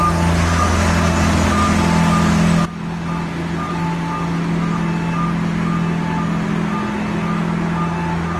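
Scissor lift's travel alarm beeping over and over at two pitches, over a steady low machinery hum. About two and a half seconds in, the background hum and hiss drop abruptly while the beeping carries on.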